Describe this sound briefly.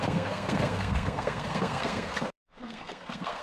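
Shallow river water running over gravel, with splashing from legs wading and a drift boat being dragged through the riffle.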